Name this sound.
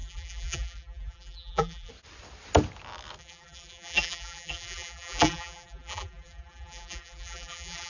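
hatchet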